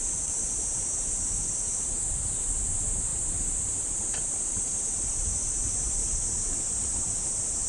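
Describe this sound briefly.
A steady, high-pitched chorus of summer insects, unbroken throughout, with occasional low rumbles of wind on the microphone.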